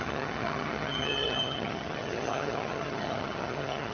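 Busy city-street background: road traffic and buses running past, with indistinct voices of passers-by. A brief high-pitched tone sounds about one and a half seconds in.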